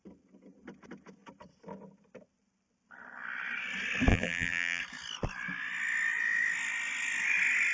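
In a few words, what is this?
barn owl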